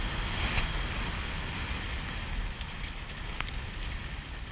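Vehicle driving along a dirt road: a steady low rumble of engine and tyres on the dirt, with a sharp click right at the start and a few faint ticks later.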